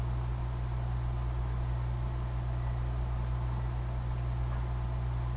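Steady low hum with a faint hiss, unchanging throughout: background noise of the recording, with no other sound.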